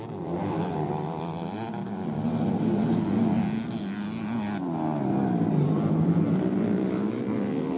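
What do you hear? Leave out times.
Modified underbone racing motorcycles on a dirt grasstrack, engines revving hard and backing off as the bikes corner and jump. More than one engine is heard at once, their pitch rising and falling over and over.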